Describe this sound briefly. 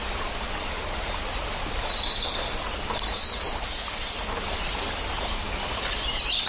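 Small birds chirping and singing: short, high calls scattered throughout over a steady background hiss.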